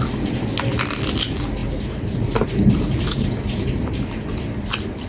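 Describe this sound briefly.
Close-miked chewing of a mouthful of food, with wet mouth clicks and smacks scattered over a low rumble.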